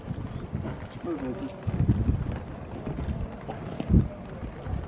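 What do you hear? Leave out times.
Wind buffeting the microphone as an uneven low rumble.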